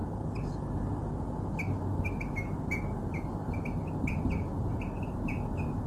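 Marker squeaking on a whiteboard while figures are written: a run of many short, quick squeaks starting about one and a half seconds in, over steady low background noise.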